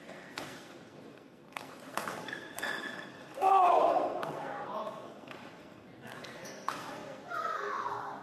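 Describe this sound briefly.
Badminton rally in a sports hall: rapid racket strikes on the shuttlecock and footwork on the court. A few short loud shouts come through.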